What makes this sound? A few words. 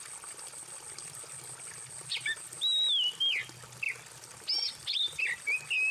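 magpie-robin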